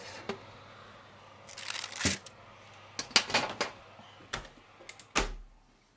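Metal baking trays and hot scones being handled on baking parchment: a run of knocks, clicks and paper rustles, with a heavier low thump near the end.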